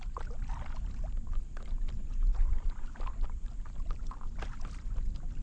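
Water lapping and knocking against the hull of a stand-up paddleboard used as a fishing kayak, in scattered short splashes and clicks over a steady low rumble.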